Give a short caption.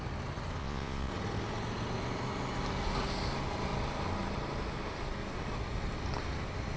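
Aprilia Tuono V4 1100's V4 engine running under way over a steady rush of wind.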